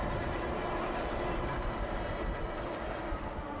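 Steady rumbling wind and road noise from a fat-tyre e-bike climbing a hill at about 12 mph: air rushing over the camera microphone and wide tyres rolling on asphalt.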